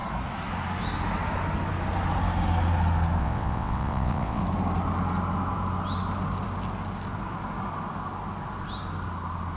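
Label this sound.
rumble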